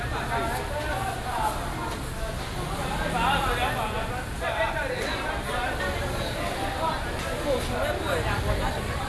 新竹果菜批發市場, Hsinchu City - wholesale market
Vegetable and fruit wholesale market